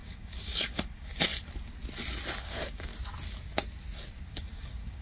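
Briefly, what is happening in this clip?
Tape being peeled off a plastic-wrapped package, with plastic wrapping crinkling as it is handled: irregular rasps and crackles.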